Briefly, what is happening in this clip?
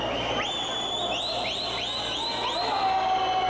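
Spectators cheering during a swimming race over steady crowd and pool noise.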